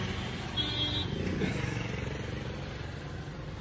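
Street traffic heard from an open-sided rickshaw on the move: engines running steadily with road noise, and a short high beep about a second in.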